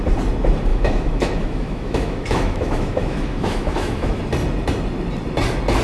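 Container flat wagons of a freight train rolling past as the train pulls out of the station. Their wheels clatter over the rail joints in a steady run of clicks over a low rumble.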